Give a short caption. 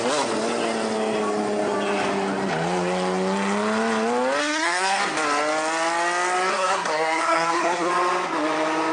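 Porsche 997 GT3 RS race car's flat-six engine revving up and down through tight turns, with brief lifts off the throttle.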